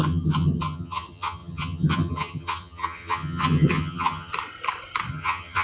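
Horse trotting on an asphalt road while pulling a two-wheeled cart: a steady clip-clop of hooves, about five strikes a second, with a low rumble now and then.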